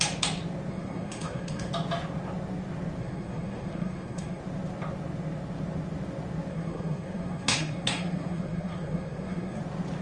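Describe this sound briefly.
Sharp metallic clicks from a wrench being worked on the bolts of a Porsche Cayman S cylinder head.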